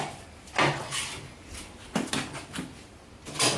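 Four or five sharp knocks and clatters from tire irons working a tubed tyre's bead off a motorcycle wheel rim. About three and a half seconds in, a steady machine hum starts up.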